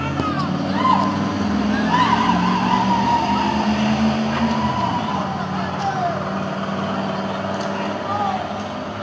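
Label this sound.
pickup truck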